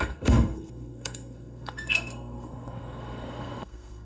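Microwave oven door shut with a loud thunk, a few button clicks and a short beep, then the microwave running with a steady low hum that stops just before the end.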